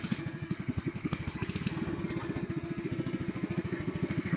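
Small pull-start gasoline boat engine, just fitted with a new carburetor, running steadily at a fast, even putt-putt right after being started.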